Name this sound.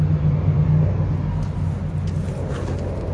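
road traffic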